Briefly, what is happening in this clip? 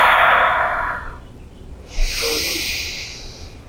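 A woman's slow, audible yoga breathing, paced with slow seated twists.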